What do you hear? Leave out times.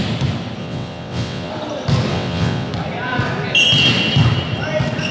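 Indoor volleyball play: sharp slaps and thuds of the ball being hit and landing on a hardwood court, mixed with players' shouts and calls, echoing in a large hall.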